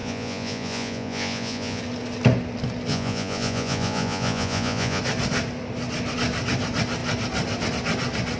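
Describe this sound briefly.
Fresh ginger root being rubbed back and forth on a grater in rapid, even scraping strokes, with a few brief pauses.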